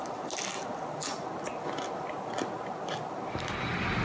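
Biting into and chewing a raw Swiss chard leaf wrapped around tomato: a string of small, irregular crisp crunches, the loudest about half a second and a second and a quarter in. A low steady background hum comes in near the end.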